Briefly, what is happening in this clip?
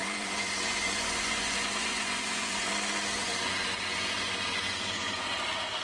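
Electric power sanding tool running while sanding glued leather.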